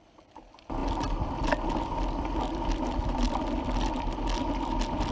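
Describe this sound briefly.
Mountain bike ridden along a forest dirt trail, heard through a bike-mounted action camera: heavy wind buffeting on the microphone, a low rumble and irregular knocks and rattles as the bike goes over rough ground.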